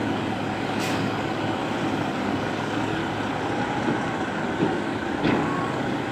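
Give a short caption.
Semi-truck tractor's diesel engine running steadily as it maneuvers a container trailer.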